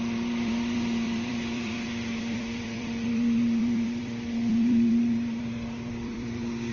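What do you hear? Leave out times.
Rice mill machinery running with a steady, loud hum.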